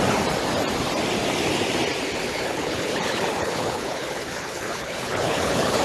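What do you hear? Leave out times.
Sea surf breaking and washing up the shore.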